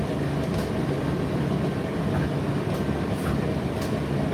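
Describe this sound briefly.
Indesit IDC8T3 condenser tumble dryer running mid-cycle: a steady hum from its motor, fan and turning drum, with a few faint ticks scattered through.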